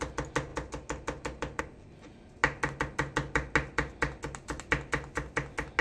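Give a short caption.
A kitchen knife rapidly chopping a garlic clove on a plastic cutting mat.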